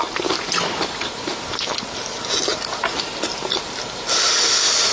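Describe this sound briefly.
Close-miked wet chewing and biting of spicy cold-pot skewers, with many small sharp mouth clicks and several louder bursts of mouth noise.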